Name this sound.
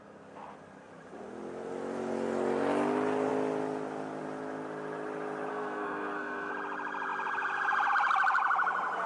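police siren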